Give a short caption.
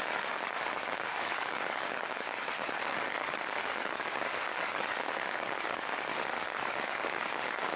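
Steady rain falling, an even hiss of drops that holds level throughout.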